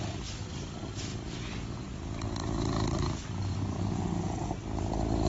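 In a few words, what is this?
cat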